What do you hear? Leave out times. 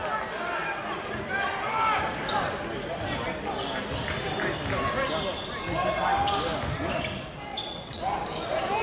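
Live basketball game echoing in a large gymnasium: a ball bouncing on the hardwood floor under the shouts and chatter of players and spectators.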